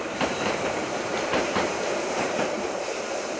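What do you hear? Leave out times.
Two-car Keihan 600 series tram in express livery running past, its wheels clicking over rail joints under a steady rumble.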